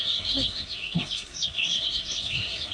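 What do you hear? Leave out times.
A brooder full of baby Black Australorp chicks and broad-breasted turkey poults peeping continuously, a dense chorus of short high cheeps.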